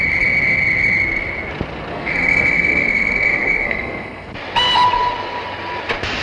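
Railway whistles at a station: two long, steady high-pitched blasts, then a shorter, lower whistle about five seconds in, over a background of station noise.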